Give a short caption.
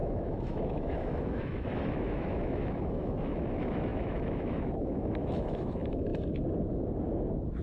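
Wind rushing over an action camera's microphone in tandem paraglider flight: loud, steady buffeting that keeps up throughout.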